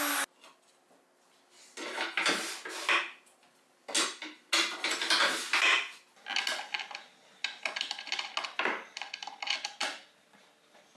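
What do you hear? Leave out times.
Rotary tool on a homemade 3-axis router spinning a bit as it mills a groove in a high-pressure laminate (HPL) insert: a steady whine with slight wavers.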